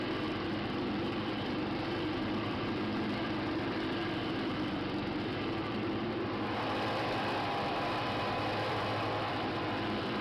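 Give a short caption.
A 1990 MTD lawn tractor's 12 HP Briggs & Stratton Industrial/Commercial engine running steadily and loudly while mowing grass, with the cutting deck engaged.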